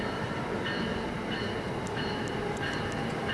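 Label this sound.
passenger train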